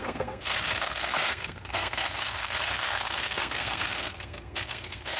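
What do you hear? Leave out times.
A printed paper accessory wrapper from a toy package being crumpled and worked open in the hands.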